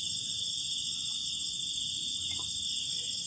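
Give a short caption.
Night insect chorus: a steady high-pitched buzz with a faster pulsing trill above it, running on unbroken. Faint scattered clicks sound now and then beneath it.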